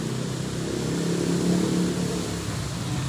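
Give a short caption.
Road traffic.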